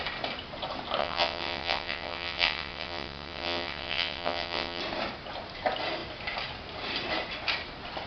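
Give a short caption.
Two dogs eating from bowls at feeding time: a continuous, rapid, irregular clicking and crunching of food being chewed and nosed around the bowls.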